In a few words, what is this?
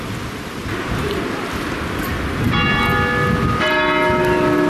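church bell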